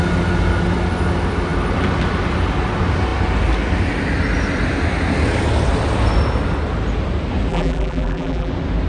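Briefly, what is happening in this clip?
Steady low rumble of steelworks and road traffic noise, with a heavy tanker truck passing on the road below.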